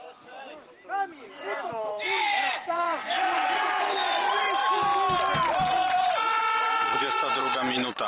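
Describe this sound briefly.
Shouting at a football match.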